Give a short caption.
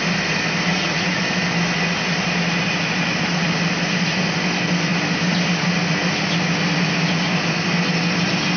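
Steady mechanical drone of a running motor.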